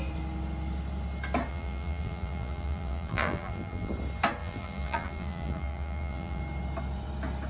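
Surface drilling rig's engine running steadily, with a handful of sharp, ringing metal-on-metal clanks as steel drill rods are handled in the rig, about two, four, five and nearly five and a half seconds in.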